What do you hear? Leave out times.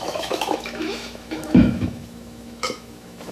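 A drink being poured into a cup, gurgling, its pitch rising as the cup fills.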